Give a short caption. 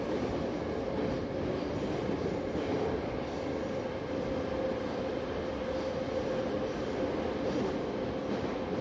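Inside an 81-717.5/714.5 "Nomernoy" metro car running at speed through a tunnel: a steady rumble of wheels on the rails with a constant hum.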